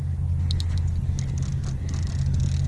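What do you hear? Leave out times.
A steady low rumble, with a few faint clicks and taps over it.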